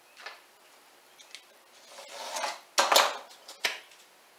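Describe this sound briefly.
Utility knife cutting through a balsa wood plank in a few short scraping strokes.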